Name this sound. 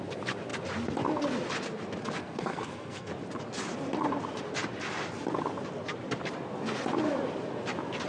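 tennis rally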